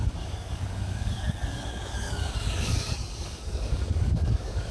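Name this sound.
wind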